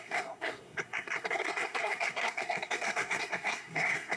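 Rapid, chattering duck calling: a quick run of short clucking notes, several a second, with a louder stretch about a second in and another near the end.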